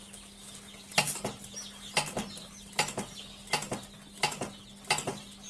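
Automatic chick-vaccination injector humming after being switched on. About a second in, a run of about seven double mechanical clicks begins, one every 0.7 seconds or so, as its microswitch lever is pressed repeatedly to prime the syringe with Marek's vaccine.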